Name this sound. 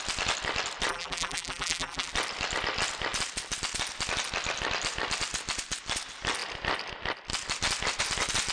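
crackling rattle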